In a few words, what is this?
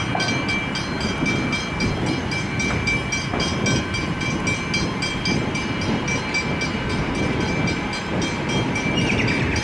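electric train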